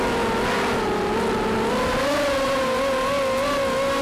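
Racing quadcopter's Cobra 2204 2300KV brushless motors and propellers whining at high throttle, the pitch climbing slightly and wavering as the throttle changes, with wind rumbling on the onboard camera's microphone.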